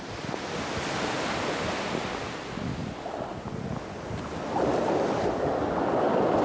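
Small sea waves washing and sloshing around a camera held right at the water's surface in the shallows, surging louder about five seconds in.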